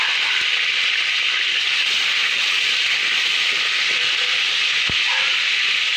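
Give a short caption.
Cubed potatoes frying in hot oil in a steel wok.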